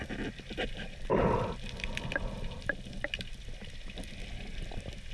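Underwater ambience heard through a submerged camera, with scattered sharp clicks and a short burst of bubbling about one and a half seconds in.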